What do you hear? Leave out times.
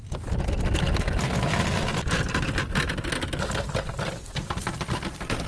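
Small hard wheels of a wheeled camp kitchen box rumbling and rattling over asphalt as it is pulled along by its handle.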